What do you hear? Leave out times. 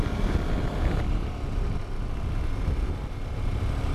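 Wind rush and buffeting on a bike-mounted camera at road speed, with the KTM 1290 Super Adventure S V-twin engine running underneath, its pitch rising and falling with the throttle.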